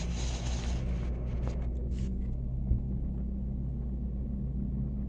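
A steady low hum, with a few faint light clicks about one and a half seconds in and again near the end.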